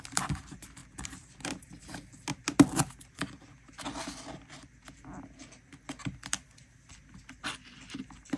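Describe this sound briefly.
Close-up handling of paper and washi tape: tape strips pressed and smoothed onto a journal page, with paper scraping, crinkling, tearing and small taps in irregular bursts.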